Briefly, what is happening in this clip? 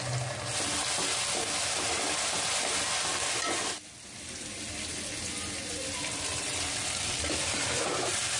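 Onion-tomato masala sizzling in a frying pan as ginger-garlic-green chilli paste goes in.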